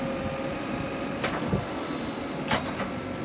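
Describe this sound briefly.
Diesel engine of a JCB 3DX backhoe loader running steadily while digging and loading soil, with a steady high whine over the engine note.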